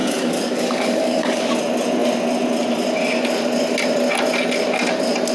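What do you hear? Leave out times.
Steady mechanical hum from a soda vending machine, with a few light clicks.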